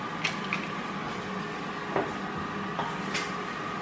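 Steady background hum and hiss of a running kitchen appliance, with a few light clicks and taps.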